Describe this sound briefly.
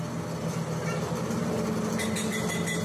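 Hydraulic press running with a steady low hum from its pump while the die is closed.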